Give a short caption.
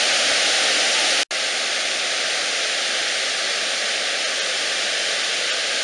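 Steady, loud rush of a waterfall and river rapids.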